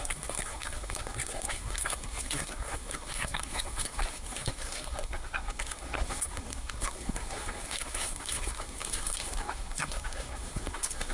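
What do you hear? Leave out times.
Eating sounds sped up to double speed: a hand squishing and mixing rice with curry, and wet chewing and lip smacks, as a dense run of small clicks and crackles over a steady low hum.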